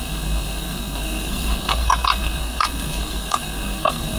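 Computer keyboard keystrokes: about six separate key clicks, irregularly spaced, beginning about one and a half seconds in, over a faint steady high-pitched whine.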